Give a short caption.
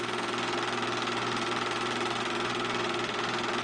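Film projector running: a steady mechanical whir and hum.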